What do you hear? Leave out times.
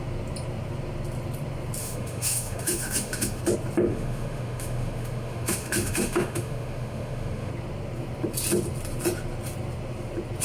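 Kitchen knife cutting cooked pork on a wooden chopping board: irregular knocks, some in quick pairs, over a steady low hum.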